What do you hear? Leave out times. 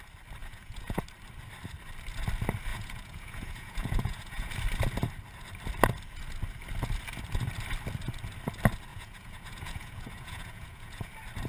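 Mountain bike riding fast down a dirt trail: a steady low rumble from the tyres and the air rushing past, broken by frequent sharp knocks and rattles as the bike jolts over bumps, a few of them much louder than the rest.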